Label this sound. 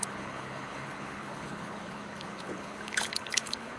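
water splash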